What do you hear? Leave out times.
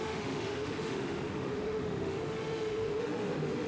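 A field of dirt modified race cars running together at speed, their V8 engines loud and continuous. Several engine notes overlap and waver up and down as the cars accelerate and lift through the turns.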